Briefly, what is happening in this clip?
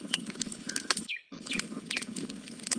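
Wood campfire crackling and popping steadily, with small birds chirping now and then in the background.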